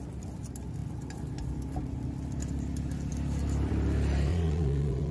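A motor vehicle engine running close by, a steady low hum that grows louder after about three seconds, with faint light clicks over it.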